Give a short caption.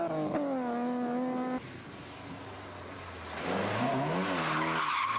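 Rally car engines at full throttle as several cars pass one after another, revving up and falling back through gear changes.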